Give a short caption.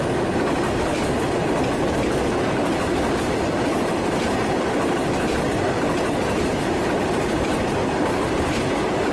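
Freight train wagons rolling past close by at speed: a steady, loud rumble of steel wheels on the rails, with scattered clicks of clickety-clack.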